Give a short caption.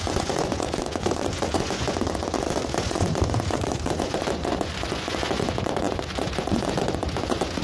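Fireworks going off in a dense, continuous barrage: many rapid bangs one after another with no pause, several aerial shells bursting at once.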